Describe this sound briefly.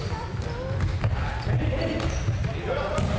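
Live sound of an indoor futsal game echoing in a large sports hall: players' voices shouting, with sharp knocks of the ball being kicked and bouncing on the hard court floor.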